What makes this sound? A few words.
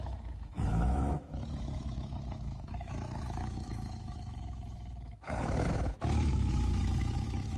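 parrot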